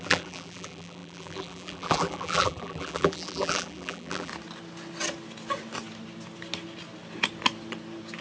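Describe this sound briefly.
Cardboard Nike shoe box and its paper insert being handled: scattered rustles, scrapes and light taps, with a faint steady hum underneath.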